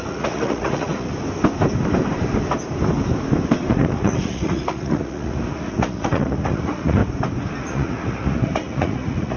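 JR 115 series electric train running on the rails: steady wheel rumble broken by many sharp clicks and clatters as the wheels cross rail joints and points, with wind noise from the train's movement on the microphone.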